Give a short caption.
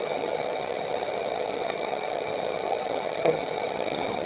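Steady room noise.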